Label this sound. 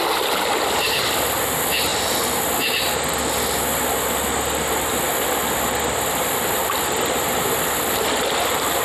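insects, splashing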